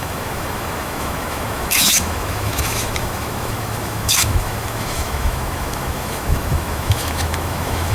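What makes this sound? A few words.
paper handling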